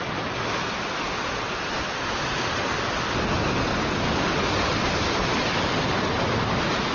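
Ocean swell surging and breaking against a rocky shore, a steady wash of surf that builds louder about halfway through.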